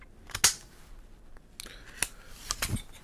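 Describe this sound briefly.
Sharp metallic clicks and clacks from the parts of a Colt AR6951 9mm carbine as it is handled and the upper and lower receivers are separated, about five or six in all.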